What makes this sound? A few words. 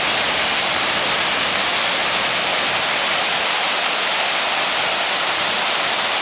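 waterfall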